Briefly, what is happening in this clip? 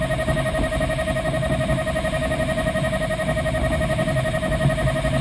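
Steady rush of airflow around the canopy of a single-seat Grob Astir CS 77 glider in free flight, with a continuous high tone over it.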